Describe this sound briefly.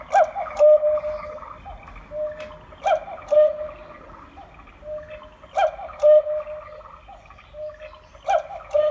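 Black Forest cuckoo clock striking the hour.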